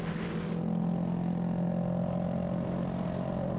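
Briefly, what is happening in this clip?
Small-displacement pit bike engine running at steady revs while being ridden, with wind rush.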